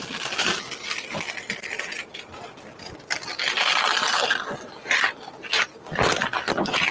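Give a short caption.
Green painter's tape being peeled off the edges of a painting and crumpled up: a series of short rips, crackles and crinkles with brief pauses between them.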